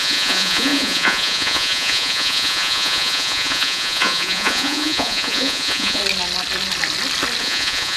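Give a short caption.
Whole fish frying in oil in a pan, a steady sizzle, with occasional clicks of tongs against the pan and fish as they are turned.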